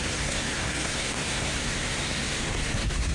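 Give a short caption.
Steady rain falling on a lake and the leaves around it: an even hiss with single drops ticking now and then.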